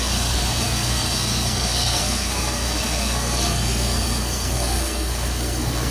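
Automatic car wash running: a steady hiss of water spray over a low, even hum of pumps and motors, heard through the glass of the viewing window.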